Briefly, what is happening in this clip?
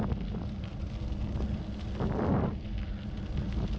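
Wind buffeting the microphone of a handlebar-mounted camera on a moving bicycle, over a steady low rumble from the tyres on the path.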